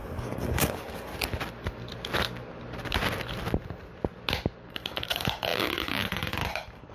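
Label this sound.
plastic wrap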